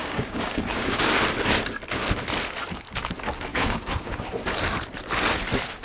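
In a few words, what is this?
plastic bag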